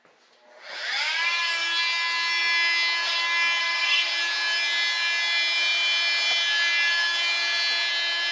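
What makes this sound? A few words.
power tool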